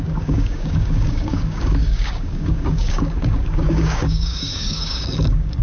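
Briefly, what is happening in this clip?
Wind buffeting the camera microphone, with water slapping and knocking irregularly against the hull of a Hobie fishing kayak.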